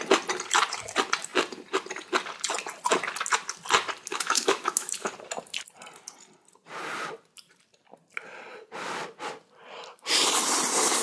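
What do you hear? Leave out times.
A person slurping and eating spicy instant ramen noodles.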